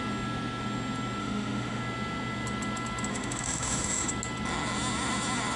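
CNC lathe's Z axis jogged by a manual pulse generator handwheel: a steady drive hum with fixed whine tones, a run of rapid ratchet-like clicks about halfway through, then a short whirr near the end as the axis moves.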